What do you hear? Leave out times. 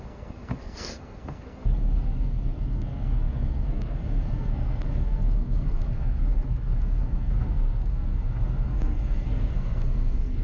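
Chevrolet Silverado pickup truck driving.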